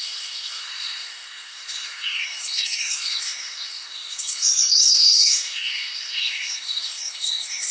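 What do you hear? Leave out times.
Many birds chirping and calling, overlapping throughout.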